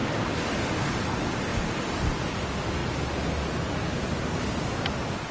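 Steady noise of ocean surf breaking, mixed with wind on the microphone that swells into a low rumble about halfway through.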